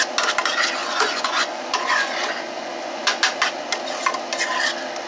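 Metal spoon stirring and scraping thick mashed potatoes in a stainless steel saucepan, with irregular clinks against the pot's sides. A range hood fan hums steadily underneath.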